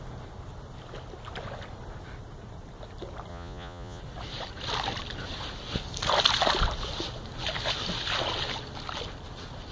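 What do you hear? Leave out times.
German Shepherd digging in wet sand with its front paws.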